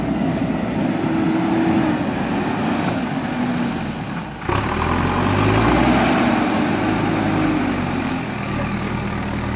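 JCB backhoe loader's diesel engine running under load and revving as the front bucket digs into the earth, its pitch rising and falling. The sound changes abruptly a little before halfway through.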